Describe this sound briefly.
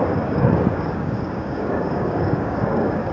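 Jet airliner engine noise: a steady rushing drone that swells and eases a little without stopping.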